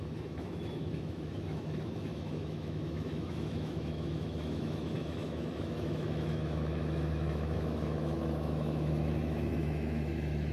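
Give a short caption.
Indian Railways passenger train's coaches rolling past over a railway bridge.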